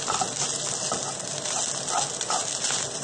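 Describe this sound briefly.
Food sizzling in hot oil in a non-stick frying pan as fried rice with vegetables is stir-fried, with a wooden spatula scraping and tapping against the pan.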